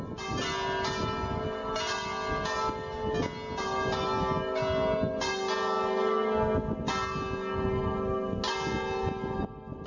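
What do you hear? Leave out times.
A five-bell church ring in G (G3 to D4), electrically swung in the Veronese style, all the bells ringing together with rapid, overlapping strikes. Wind rumbles on the microphone underneath.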